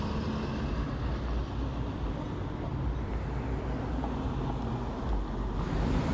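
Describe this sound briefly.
City street traffic.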